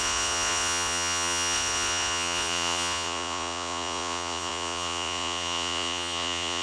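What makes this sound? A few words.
table saw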